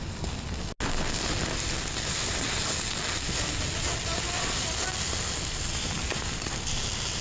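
Whole chicken roasting on a spit over a wood-ember fire: fat sizzling on the hot, freshly scored meat, with small crackles from the embers. The hiss stops for an instant about half a second in and comes back louder.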